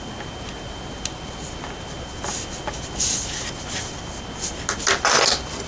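Hands working soft polymer clay with faint light ticks, then a quick clatter of small clicks about five seconds in as a wooden sculpting tool is set down on the work table and another tool is picked up from among the others.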